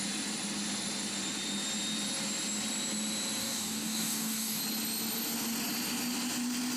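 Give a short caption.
Medevac helicopter's turbine engine spooling up during startup: a high whine climbs steadily in pitch over the engine's rush.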